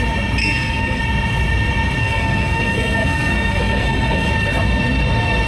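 Train running: a steady low rumble with a steady whine of several high tones above it.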